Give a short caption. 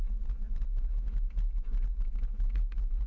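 Jeep driving slowly up a rough dirt mountain trail: a steady low rumble of engine and drivetrain, with small scattered knocks from the rough ground.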